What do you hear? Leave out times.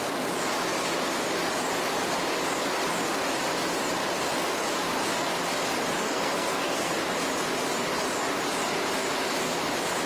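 Industrial washer extractor running, its drum turning a load of laundry in water: a steady, loud rushing noise that does not let up.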